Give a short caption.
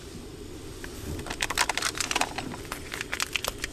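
Hands rummaging through a wicker basket: packets crinkling and rustling, with irregular clicks and light knocks as items are moved about.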